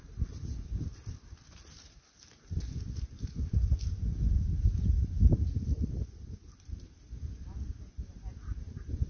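Low, uneven rumble on the phone's microphone, loudest from about two and a half to six seconds in.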